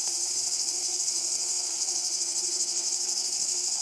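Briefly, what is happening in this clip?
A steady chorus of insects: one continuous high-pitched buzz that does not break.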